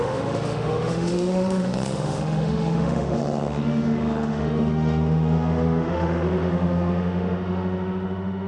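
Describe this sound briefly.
A Nissan Group C prototype's engine fades away as the car drives off.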